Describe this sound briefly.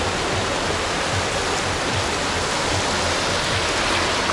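Steady, unbroken wash of sea surf on a beach.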